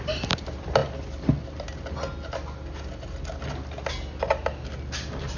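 A budgerigar pecking and scratching at its nest box while pulling out scraps of paper: scattered light clicks and rustles.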